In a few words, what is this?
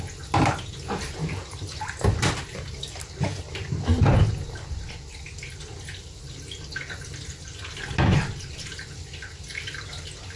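water tap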